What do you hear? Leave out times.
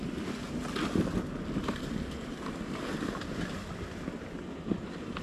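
KTM EXC-F 250 fuel-injected four-stroke single-cylinder enduro engine running on a slow trail ride, with wind on the microphone and a few sharp knocks from the bike over the rough ground.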